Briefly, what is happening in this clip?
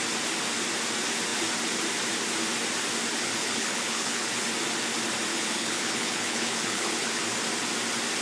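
Water splashing steadily from a PVC inlet pipe into a round sea-turtle tank, an even rushing that does not change, with a faint steady hum underneath.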